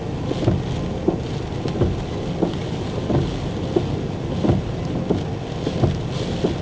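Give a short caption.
Gale-force wind and heavy rain, a dense steady rushing noise.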